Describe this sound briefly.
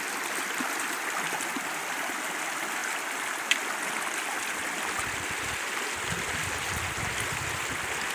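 A shallow rocky creek running over stones, a steady rushing of water throughout.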